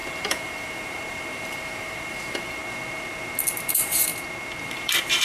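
Small metal parts clicking and clinking as a CPU cooler's backplate and mounting bolts are fitted behind a motherboard. There are two short bursts of light clinks, about three and a half seconds in and again near the end, over a faint steady high whine.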